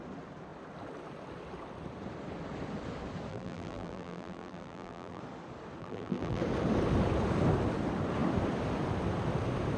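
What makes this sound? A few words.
waves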